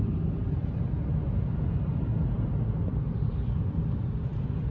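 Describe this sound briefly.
Car driving on a paved road, heard from inside the cabin as a steady low road and engine rumble.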